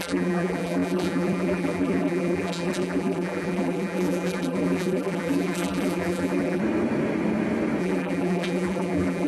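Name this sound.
hammer and anvil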